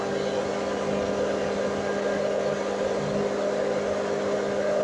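Handheld hair dryer running steadily on heat: the rush of blown air over a steady low motor hum. Its heating element, the cause of a no-heat fault, now works again.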